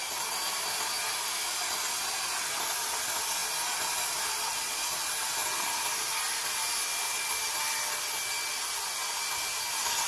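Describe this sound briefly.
Electric 220 V diamond-chain concrete saw running steadily as it cuts wet through a concrete post: a continuous whine with a grinding hiss.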